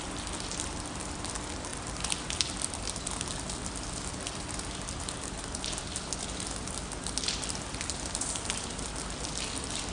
Base sous-marine de, Saint-Nazaire, France - the rain in the submarine base of Saint-Nazaire
recorded with a H4zoom
France métropolitaine, France, 21 November 2019